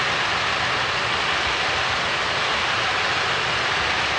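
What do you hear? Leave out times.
OO-gauge model railway coaches rolling over the track, a steady, even rushing noise as a long train runs past without stopping.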